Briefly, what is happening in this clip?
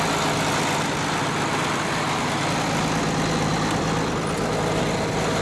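1973 John Deere 4630's turbocharged six-cylinder diesel engine running steadily.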